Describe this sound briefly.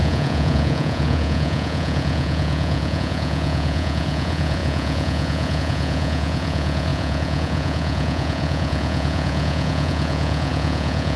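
Piper PA-28 Warrior's four-cylinder Lycoming piston engine idling steadily on the ramp after start-up.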